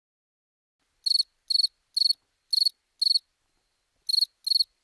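Cricket chirping: seven short, high chirps about two a second, starting out of dead silence about a second in, with a pause of about a second partway through.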